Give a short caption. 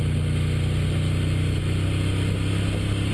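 Onboard sound of a 2011 Moto Guzzi Griso 1200 8V SE's air-cooled 90-degree V-twin on its stock exhaust, running under steady throttle.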